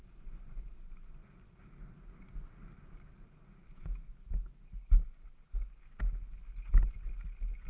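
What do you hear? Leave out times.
Devinci Wilson downhill mountain bike ridden fast down a rough dirt trail: a steady low rumble from the tyres and wind on the microphone.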